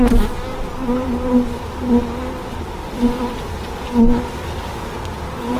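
Honey bees buzzing around an opened hive, single bees passing close by so the buzz swells and fades over and over; the colony is stirred up by the inspection. A short knock just after the start and a louder knock about four seconds in.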